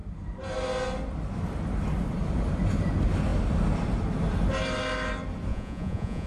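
Autorack freight cars rolling past with a steady low rumble and clatter of wheels on rail. Two short blasts of a locomotive horn chord sound over it, about half a second in and again about four and a half seconds in.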